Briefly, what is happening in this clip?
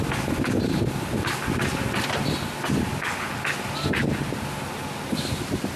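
1975 Oldsmobile Delta 88's power convertible top being lowered.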